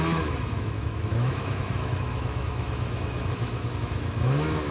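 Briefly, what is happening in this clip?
Snowmobile engine running at a steady pitch and revved up and back down many times, in quick blips.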